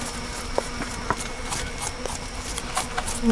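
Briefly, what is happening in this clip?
Steady droning of forest insects, with scattered sharp clicks and taps over it.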